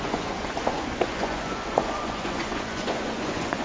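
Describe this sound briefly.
Footsteps and sharp clicks on a hard tiled floor over a steady background murmur of a crowd.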